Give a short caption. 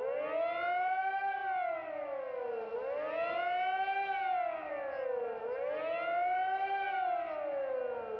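Civil defence sirens wailing.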